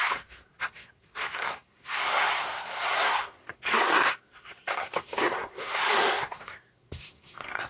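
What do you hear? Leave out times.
A pink latex balloon being blown up by mouth.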